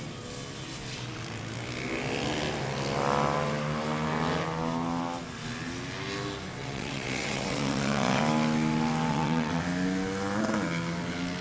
Soundscapes > Other
Supermoto Polish Championship - May 2025 - vol.1 - Racing Circuit "Slomczyn"
Recorded on TASCAM - DR-05X; Field recording on the Slomczyn racetrack near Warsaw, PL; Supermoto Championship;
supermoto, race, motorbikes, championship, racing, motorcycles, racetrack, bikes, high-speed